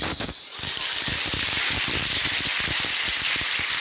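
Audience applauding: a dense, irregular clatter of many hands clapping that starts within the first second and goes on steadily.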